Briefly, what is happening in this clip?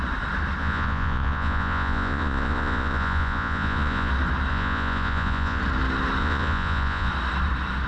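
Off-road motorcycle engine revving up and down while riding a rough trail, its pitch climbing again and again through the gears, over a heavy rumble of wind on the microphone.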